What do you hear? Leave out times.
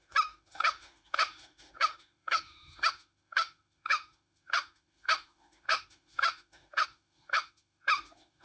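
Green junglefowl lure call.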